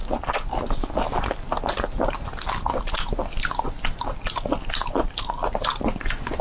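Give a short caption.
Close-miked eating of raw marinated prawns: shells cracking and crunching between the teeth, with wet chewing.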